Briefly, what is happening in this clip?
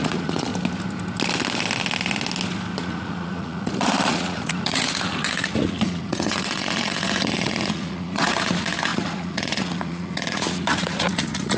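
Bursts and single shots of blank gunfire, machine gun among them, going off irregularly throughout, over the steady low hum of the StuG assault gun's engine running.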